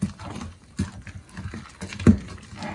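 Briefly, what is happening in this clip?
Wooden spoon stirring thick pancake batter in a glass mixing bowl.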